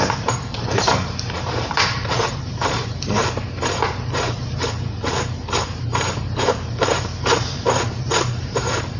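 Key being turned repeatedly in the cylinder of a VingCard Essence mortise lock, the lock mechanism clicking about two to three times a second, with two sharper clicks about one and a half and three and a half seconds in.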